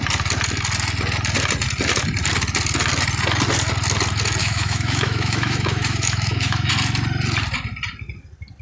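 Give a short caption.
Honda motorcycle engine running steadily as the bike rides along a rough dirt track.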